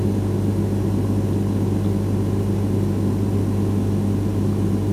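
Steady low electrical hum with a faint hiss, the background noise of the recording microphone, and a single mouse click right at the start.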